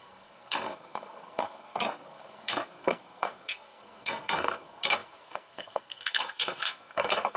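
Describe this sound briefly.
Two Metal Fight Beyblade spinning tops, Rock Giraffe and Galaxy Pegasus, scraping around a plastic stadium and clashing again and again with sharp metallic clicks and clinks, some ringing briefly.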